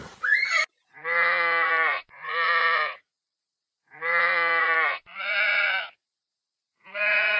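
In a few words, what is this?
horse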